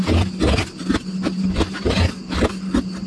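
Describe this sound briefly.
Carving gouge cutting out the bowl of a cherry wood spoon blank.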